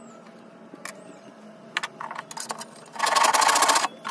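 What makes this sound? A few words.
aerosol spray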